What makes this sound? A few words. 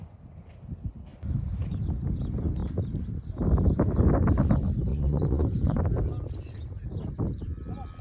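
goat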